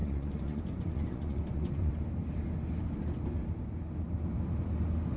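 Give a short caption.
Steady drone of an intercity coach's engine and tyres heard from inside the cabin while cruising on a highway.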